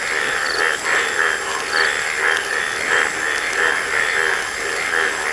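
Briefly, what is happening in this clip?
A dense chorus of frogs calling together, a steady, rapid pulsing that goes on without a break.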